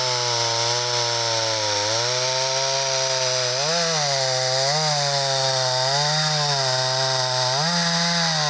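Stihl MS 250 two-stroke chainsaw with a short bar running at full throttle while cutting into a large log. The engine pitch sags under the load and recovers again, several times in the second half.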